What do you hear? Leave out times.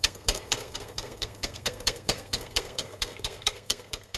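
Wire whisk beating sabayon in a stainless steel bowl set over an ice bath: a rapid, steady clatter of whisk against steel as the sauce is whisked without a break to cool it and keep it from separating.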